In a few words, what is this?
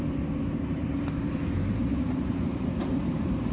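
hydraulic breaker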